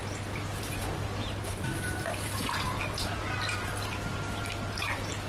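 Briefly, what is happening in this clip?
Water splashing and dripping as peeled potatoes and vegetables are rubbed and lifted by hand in a glass bowl of water, with small clicks of the vegetables against the glass.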